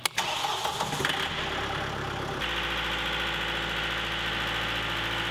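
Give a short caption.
Mahindra 1533 HST compact tractor's three-cylinder diesel engine starting.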